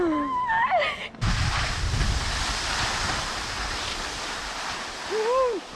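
A girl laughing for about a second and a half, then a sudden cut to a steady rush of skis sliding on snow and wind over the action camera's microphone while skiing downhill. A short rising-and-falling vocal call comes near the end.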